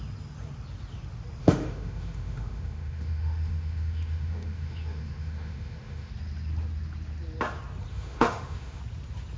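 Four sharp, single knocks spaced irregularly over a steady low rumble, the first about one and a half seconds in and three close together near the end.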